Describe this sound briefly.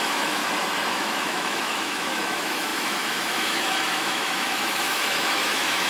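Express passenger train hauled by an EP2K electric locomotive rolling past as it pulls into a station.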